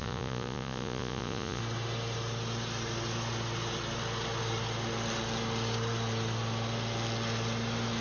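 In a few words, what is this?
lawn mower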